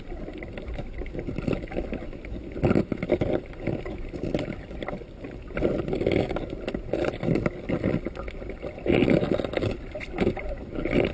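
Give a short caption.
Muffled underwater sound heard through a GoPro Hero2's sealed dive housing: irregular knocks and clicks with water movement.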